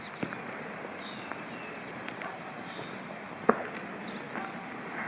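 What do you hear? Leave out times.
Outdoor ambience: a steady background hiss with faint bird chirps and a few sharp footstep-like clicks.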